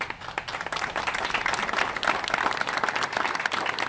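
Audience applauding: many hands clapping, swelling to full strength within about the first second and then keeping up steadily.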